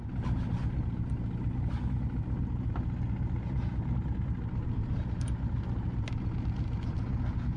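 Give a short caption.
Boat engine idling steadily, with a few light clicks and knocks on deck.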